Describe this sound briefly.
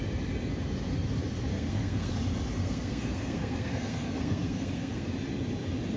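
A freight train of empty intermodal well cars rolling steadily past: a continuous rumble of steel wheels on rail with clickety-clack over the rail joints and faint, brief wheel squeals.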